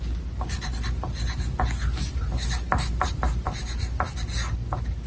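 Yellow wooden pencil writing words on a sheet of paper: faint, quick scratching strokes of graphite on paper.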